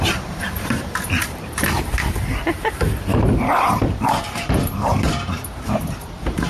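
A dog playing with a large hard ball, knocking and nosing it along so that it bumps again and again, with a few short yips and grunts from the dog about halfway through.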